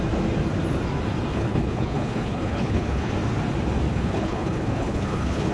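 Steady low rumble of outdoor urban ambience, with no single event standing out.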